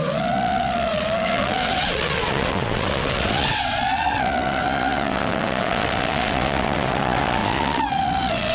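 Racing quadcopter's electric motors and propellers whining, the pitch rising and falling as the throttle changes, over a rush of wind and propeller noise. The sound shifts abruptly about three and a half seconds in and again about seven and a half seconds in.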